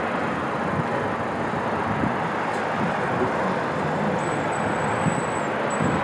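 Distant fireworks heard as irregular low, muffled thuds over a steady background rumble.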